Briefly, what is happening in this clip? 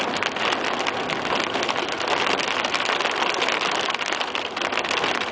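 Heavy rain hitting a car's windshield and body while driving, heard from inside the car: a dense, steady hiss made of many small drop impacts.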